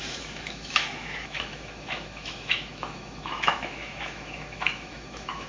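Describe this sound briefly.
Close-miked mouth sounds of a person biting and chewing lobster tail meat: scattered wet smacks and small clicks.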